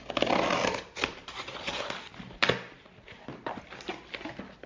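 A cardboard parcel being opened by hand: a rip of packing tape being pulled off near the start, then a few sharp knocks and rustles of cardboard flaps as the box is opened and the item lifted out.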